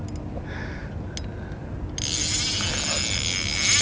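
Fishing reel being cranked to bring in a hooked fish on a bent rod. After a quieter start with a few clicks, a whirring sets in about two seconds in and grows louder toward the end.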